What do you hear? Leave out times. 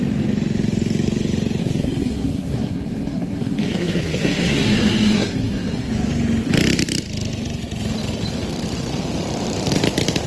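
Several outlaw mini bike engines running and revving, loud throughout and swelling and easing, with several brief sharp cracks on top.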